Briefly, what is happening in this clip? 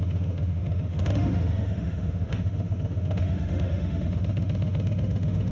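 Harley-Davidson V-twin motorcycle engine running at low speed as the bike rides off, a steady low rumble.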